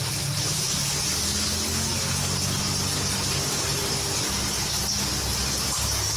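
Steady rushing, water-like noise with a low hum beneath it, and a few short clicks: one just after the start and several near the end.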